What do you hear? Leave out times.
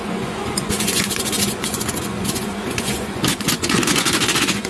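Noodle broth simmering in a wok on an induction cooktop: a steady low hum with small crackling clicks of bubbling.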